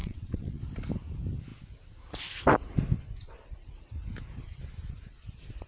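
A heifer close to the microphone blowing out once through its nose, a short hissing breath about two seconds in. Around it are rustling and handling noise and a couple of soft knocks.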